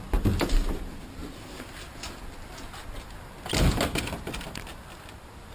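Plastic portable toilet door being pushed open with a few light knocks and rattles, then slamming shut with one loud bang a little under three and a half seconds in.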